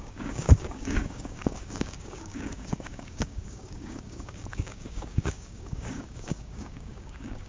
Recording of a horse grazing a grass in a field